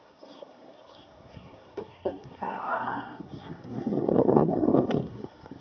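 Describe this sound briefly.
Motorcycle engine running at low speed while the bike rolls in.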